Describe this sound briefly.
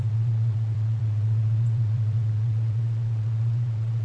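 A steady low hum, one even tone that holds throughout without changing pitch.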